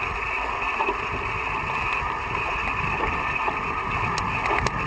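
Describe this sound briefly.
Mountain bike descending a rocky dirt trail, heard from a camera riding with it: a steady rush of wind over the microphone with the constant rattle and clatter of the bike and its tyres over stones and gravel.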